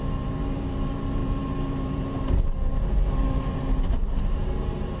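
Cat 316E excavator's diesel engine and hydraulics running steadily while the bucket digs, heard from inside the closed cab. One of the steady tones drops out about two and a half seconds in.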